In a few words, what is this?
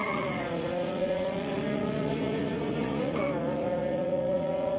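race car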